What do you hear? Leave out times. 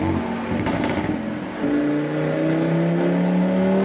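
Audi RS3 8V's 2.5 TFSI turbocharged five-cylinder engine pulling hard on a chassis dyno.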